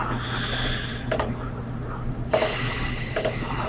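Two breaths into a close microphone, each about a second long, the first at the start and the second about two and a half seconds in, with a few sharp computer clicks between and after them.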